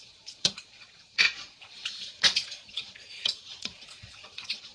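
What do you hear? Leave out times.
Wet, irregular clicks and smacks of eating by hand: fingers squishing rice into curry gravy on a plate, and mouths chewing the food.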